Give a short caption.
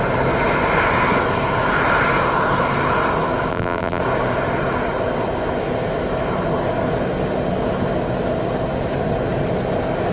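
A steady rumbling hiss of outdoor background noise.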